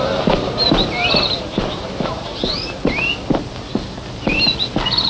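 Jungle bird calls: rising whistled chirps and short trills, repeated every second or two, over a steady run of soft knocks about three a second.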